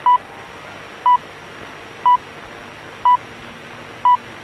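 BBC Greenwich Time Signal: five short pips exactly a second apart, the first five of the six pips counting down to the hour. They come over shortwave radio with a steady hiss between them.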